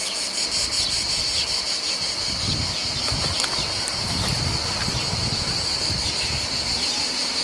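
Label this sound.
insects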